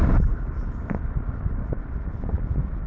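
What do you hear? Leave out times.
Road and wind noise of a moving car heard from inside the cabin: a steady low rumble.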